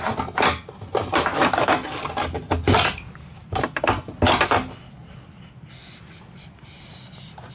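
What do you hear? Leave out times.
Clattering, scraping and knocking of hands working in a car's open fuel tank access hole, against the plastic flange and the toothed locking ring, with the fuel line being moved.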